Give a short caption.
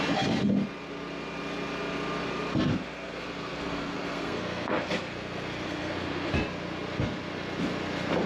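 Square steel tubing being handled and set down on a wooden plank floor.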